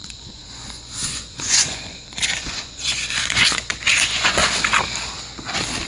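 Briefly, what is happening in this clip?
Paper page of a picture book rustling and crinkling as it is handled and turned.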